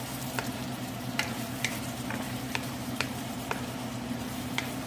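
Wooden spoon stirring pork and chilies simmering in coconut milk in a nonstick pan: a steady sizzle, with light knocks of the spoon against the pan about twice a second.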